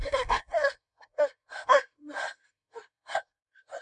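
A woman sobbing in distress: about ten short, gasping, wavering cries in quick succession. A low thump comes in the first half second.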